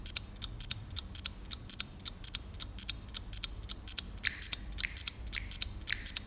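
Stopwatch app on a phone ticking evenly, about four ticks a second.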